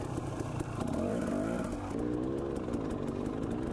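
Dirt bike engine running on a trail ride, its pitch rising and falling with the throttle, with scattered knocks and rattles from the bike over rough ground.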